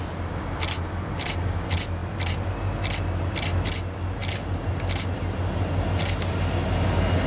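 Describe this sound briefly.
Freight train passing close by.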